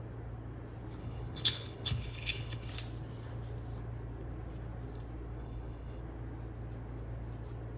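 Hands handling objects during an unboxing: a sharp click, then several lighter clicks and rustles over about a second and a half, followed by a few faint ticks. A steady low electrical hum runs underneath.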